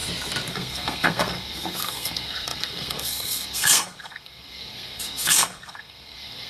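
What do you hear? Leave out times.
Hands working the vacuum hose and check valve off a 2004 Ford F-150's brake booster: scratchy rubbing and small clicks of rubber and plastic.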